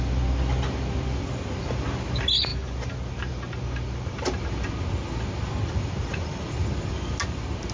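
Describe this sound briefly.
Sharp clicks and knocks as pangie seeds are handled and set into a steel lever-operated seed cracker.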